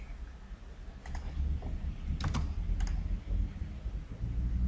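A few scattered clicks of a computer keyboard and mouse, about five short taps, over a low steady background hum.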